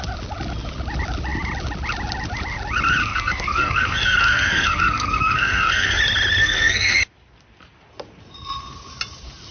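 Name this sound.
water pouring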